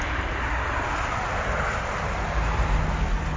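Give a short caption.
A car driving past on a road.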